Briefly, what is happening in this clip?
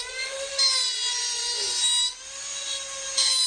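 Dremel rotary tool in a router base running at high speed, its whine sagging in pitch several times as the bit cuts into the ukulele soundboard wood.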